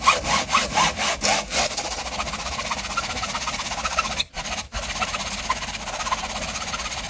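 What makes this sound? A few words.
wire brush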